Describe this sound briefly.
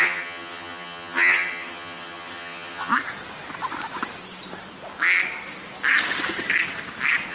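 Ducks quacking.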